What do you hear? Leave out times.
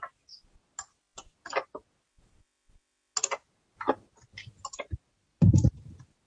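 Scattered faint clicks and taps picked up by a video-call microphone.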